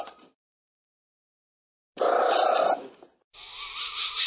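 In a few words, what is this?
anteater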